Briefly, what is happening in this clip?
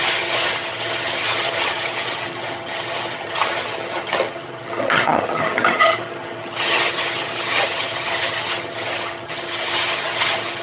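Clear plastic cellophane bag crinkling and rustling as it is handled and pulled off a flower arrangement.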